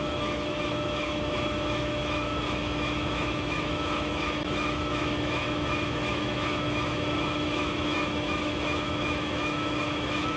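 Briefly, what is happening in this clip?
Trane CVHF centrifugal chiller's compressor running steadily at light load: a constant whine of several held tones over a steady rush. The technician says it is trying to surge at this light load.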